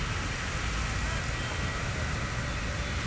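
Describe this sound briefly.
Heavy road traffic in a jam: car, truck and motorbike engines rumbling.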